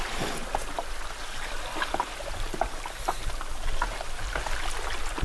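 Small water sounds around an inflatable dinghy on calm sea: scattered lapping, drips and plinks against the hull over a low rumble.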